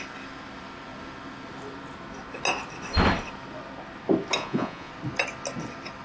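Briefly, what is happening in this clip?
Knife and fork clinking and scraping on a ceramic plate as food is cut, in scattered sharp clicks.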